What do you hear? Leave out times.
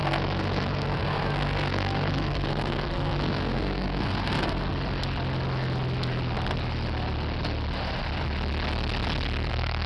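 Vehicle engine running while driving, heard from inside the moving vehicle along with road and traffic noise.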